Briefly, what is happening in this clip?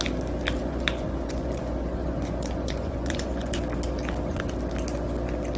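A husky-type puppy licking and chewing at a banana: faint, irregular small clicks, over a steady low hum.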